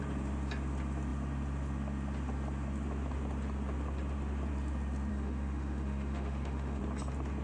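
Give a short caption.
Excavator's diesel engine running steadily under load, heard from the cab.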